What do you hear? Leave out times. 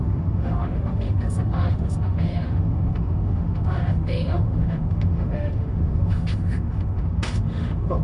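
Steady low road and engine noise inside a moving car's cabin.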